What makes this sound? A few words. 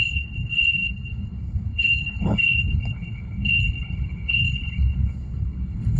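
animal call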